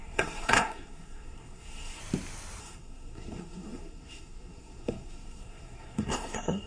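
Light clinks and knocks of a steel spoon and kitchen dishes being handled and set down on a wooden table. There is a cluster of sharp clinks about half a second in and another near the end, with a few single knocks between.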